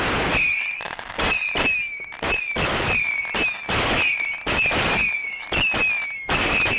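Two Vulcan Saturn Missile 300-shot batteries firing together: a rapid, unbroken barrage of sharp bangs mixed with many short whistles falling in pitch as the small missiles fly and burst.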